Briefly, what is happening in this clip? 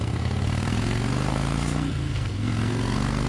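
Harley-Davidson Cross Bones' air-cooled Twin Cam V-twin running under way, with wind rush. It cruises steadily.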